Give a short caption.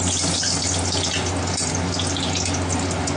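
Dried red chillies and bay leaves sizzling in hot mustard oil in an aluminium kadai as a tempering (phoron), with quick, uneven crackles over a steady low hum.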